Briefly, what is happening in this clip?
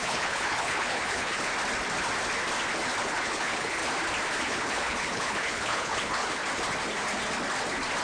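Audience applauding: dense, steady clapping that breaks out all at once and holds at full strength throughout.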